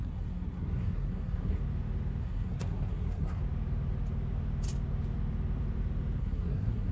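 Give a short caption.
A steady low rumble with a constant machine hum, as of an engine or motor running nearby, and a few faint light clicks of a tool on metal.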